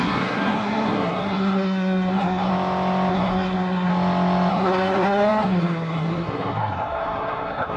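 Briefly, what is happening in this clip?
Suzuki Hayabusa 1300 inline-four engine of a lightweight track car revving hard, rising and falling several times through acceleration, gear changes and lifts.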